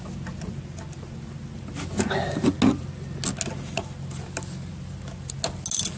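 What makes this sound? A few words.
ratchet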